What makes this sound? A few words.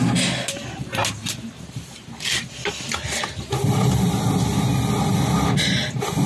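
blowpipe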